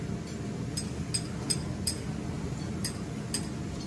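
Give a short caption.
Hammer striking a metal ground stake to anchor the inflatable.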